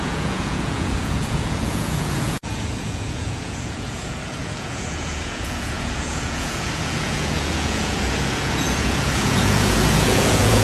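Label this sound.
traffic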